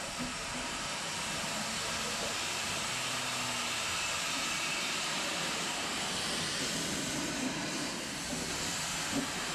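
Narrow-gauge steam locomotive Sir Haydn hissing steam steadily, heard from the footplate, with a couple of faint knocks near the end.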